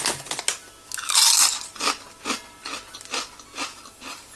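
Hand-cooked potato crisps being bitten and chewed: loud crunches, strongest about one and a half seconds in, then steady chewing crunches about two a second that grow fainter.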